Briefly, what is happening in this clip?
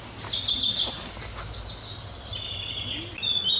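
Wild birds singing and calling in short repeated phrases over a steady low background hum.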